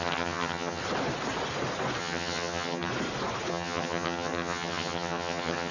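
Hailstorm: hail and heavy rain pelting down. It makes a loud, steady, dense noise of countless small impacts.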